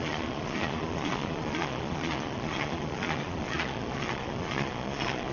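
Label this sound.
die cutting machine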